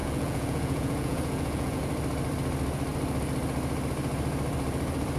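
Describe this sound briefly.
Panasonic Ag+ 16 kg top-load washing machine in its spin cycle, the drum spinning a load of towels fast with a steady motor and drum hum.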